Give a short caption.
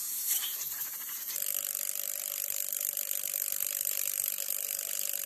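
Compressed air hissing from an air blow gun.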